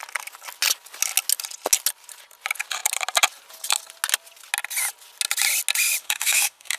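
Quick run of metallic clicks, clinks and clatter as Blum Aventos HL lift-mechanism parts and steel arms are unclipped from a plywood cabinet and set down on the bench, with a brief whine of a cordless drill driver backing out screws about three seconds in.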